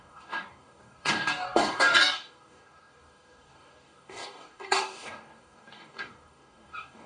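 Thin iron sheet being cut and handled with a hand lever shear: a ringing clatter of sheet metal about a second in, the loudest part, then scattered clanks and clinks of the sheet and shear.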